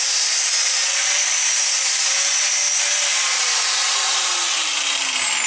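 Angle grinder with a flap disc starting abruptly about a quarter of half a second in and grinding steel, taking rust and paint off an adjustable wrench. It runs loud and steady, with a faint whine that sinks in pitch over the last couple of seconds.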